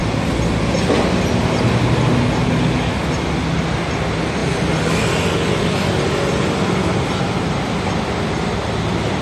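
City street traffic: a steady rumble of vehicle engines over a constant hiss of road noise.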